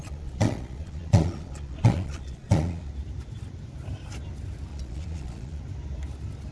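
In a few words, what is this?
metal knocking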